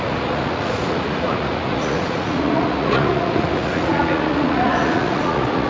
Stockum, Düsseldorf, Deutschland - düsseldorf, trade fair, hall 16
Inside hall 16 of the Düsseldorf trade fair during the DRUPA. Soundwalk through the hall recording the sound of a product presentation in the overall fair ambience with interantional visitors.
soundmap nrw - social ambiences and topographic field recordings